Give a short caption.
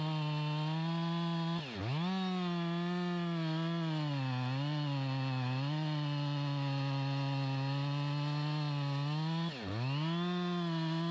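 Two-stroke chainsaw revved up and held at full throttle in several long runs, its pitch sagging and wavering under load as it cuts into a felled log. It drops off briefly between runs.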